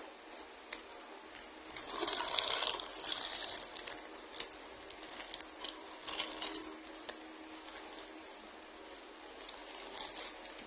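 Paper burger wrapper crinkling and tearing as it is handled and unwrapped, in a long burst about one and a half seconds in and shorter rustles later on.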